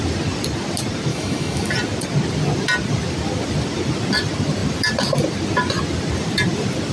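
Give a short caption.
A metal utensil clinking against a black cooking pot over a wood fire.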